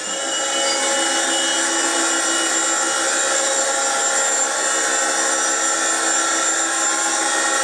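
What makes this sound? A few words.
motor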